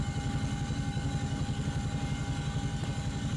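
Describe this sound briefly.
Aircraft engines heard from inside the cabin: a steady, loud drone with a fast, even pulsing in the low end and a few steady whining tones above it.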